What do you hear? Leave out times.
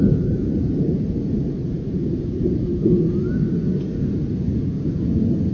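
Low, continuous rumble of rolling thunder from a storm.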